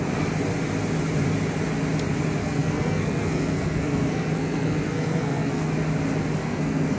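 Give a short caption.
A large engine running steadily at constant speed.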